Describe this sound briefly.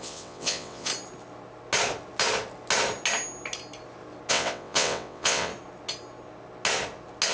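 Blacksmith's hammer striking white-hot, borax-fluxed steel on an anvil to set a forge weld.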